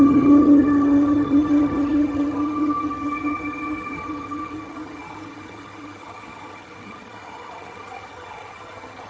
Kosovelova ulica, Nova Gorica, Slovenia - BIO AKUSTIČNI SIGNALI GORIŠKIH VRTNIC
Tisto sončno popoldne sem s prijateljico v centru Nove Gorice snemal sejo Bioloških Ritmov in Signalov Goriških Vrtnic. Ritmi in frekvence so se skozi čas spreminjale, kar nama je lepo dalo vedet v kakšnem vzdušju so takrat bile vrtnice. Posnetek v živo je dolg priblizno eno urco, uraden posnetek (brez zvokov okolice, zivali, ljudi in avtomobilov) bo naknadno tudi še objavljen v boljši studijski zvočni kvaliteti.
Več informacij o poteku snemanja in strukturah Bioloških Ritmov Vrtnic iz tistega popoldneva bodo še naknadno objavljene tudi na moji spletni strani..
Slovenija